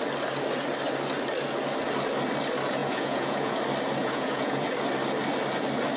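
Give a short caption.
Homemade pellet mill, belt-driven by an electric motor, running steadily with a hum and a dense crackling clatter as it presses moistened sawdust into pellets.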